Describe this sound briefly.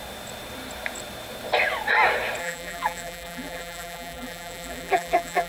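Short animal calls.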